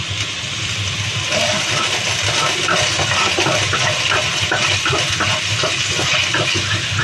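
Food sizzling in hot oil in a wok as a spatula stirs it, with frequent clicks and scrapes of the spatula against the pan. The sizzle picks up about one and a half seconds in.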